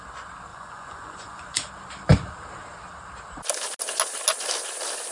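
Hands shaping paneer dough against a steel tray and then a ceramic platter: low background hum, a soft thump, then a few sharp clicks, two of them close together. The hum drops away about three and a half seconds in.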